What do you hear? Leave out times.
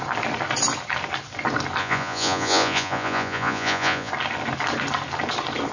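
Grated carrots and milk bubbling at a boil in a metal kadhai, with a spatula stirring and scraping through the pan; the milk is being cooked down until it dries.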